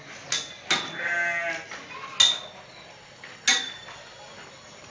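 A Sojat goat bleats once, a wavering call about a second in, among five sharp knocks or clanks that are the loudest sounds.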